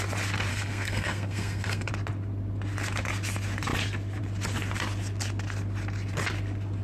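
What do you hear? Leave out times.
Paper pages of an instruction booklet rustling as they are handled and turned, with many irregular sharp page flicks, over a steady low hum.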